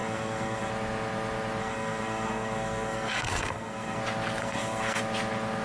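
Steady electrical hum with several overtones throughout. About three and a half seconds in, a short loud scuff as a hand moves over the paper notebook on the carpeted bench, followed by a few faint ticks.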